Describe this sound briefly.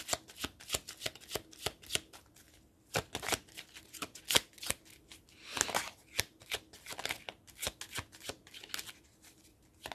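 A deck of oracle cards being shuffled by hand: a long run of quick card flicks.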